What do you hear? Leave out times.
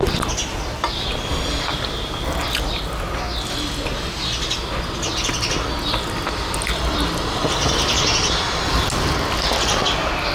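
Eating rice and fish by hand from a steel plate: fingers working the food on the plate, and wet chewing and lip-smacking sounds.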